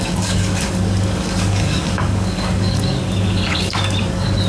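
A few light clicks and faint scrapes of a knife and fork working roast rabbit off a rotisserie skewer on a plastic platter, over a low, pulsing hum.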